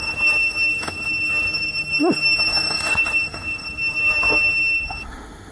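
A steady high-pitched whine held on one pitch that cuts off abruptly about four and a half seconds in. A short rising-and-falling call comes about one and a half seconds in, and a single sharp click about two and a half seconds in.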